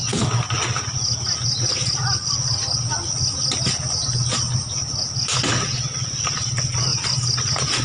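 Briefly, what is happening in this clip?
High, steady insect chirring with a fast pulse, and a few sharp knocks.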